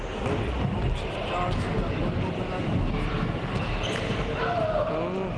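Indistinct voices in a sports hall, with a few sharp knocks of a futsal ball bouncing on the court floor.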